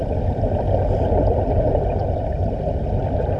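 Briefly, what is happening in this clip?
Steady, muffled underwater rushing and bubbling of air streaming from the walkers' air-fed diving helmets.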